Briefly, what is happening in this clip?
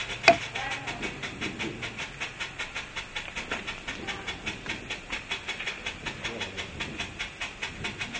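Raccoon RA8036 1.4G ground-effect strobing-flame firework burning.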